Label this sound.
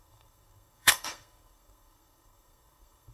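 air rifle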